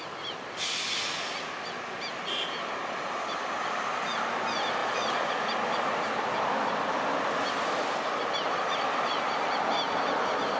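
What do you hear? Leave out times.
Airbus A320 jet engines at takeoff thrust as the airliner accelerates down the runway.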